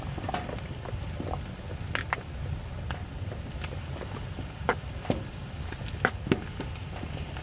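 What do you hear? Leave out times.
Sliced raw meat tipped from a plastic bag into a cast-iron skillet of onions frying in oil, with scattered sharp pops and clicks from the hot oil, the bag and the utensils.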